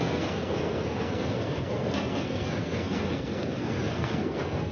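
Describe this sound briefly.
Passenger train running at speed, heard from a carriage window: a steady rumble of wheels on rails with rapid clickety-clack from the rail joints.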